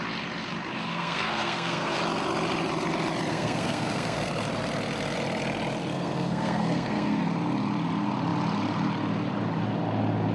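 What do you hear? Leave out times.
Yakovlev Yak-52 trainers' nine-cylinder radial engines at takeoff power as the aircraft take off in pairs, propellers running.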